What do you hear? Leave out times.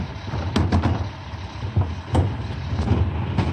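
Mack MRU McNeilus rear-loader garbage truck running at the curb.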